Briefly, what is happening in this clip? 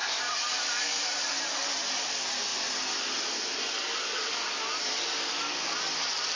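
Pro stock dirt-track race car engines running hard at racing speed as the cars circle the oval, a steady, loud blend of several engines, with voices over it.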